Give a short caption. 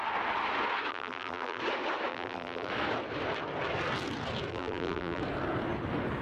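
Tornado jet flying over the airfield.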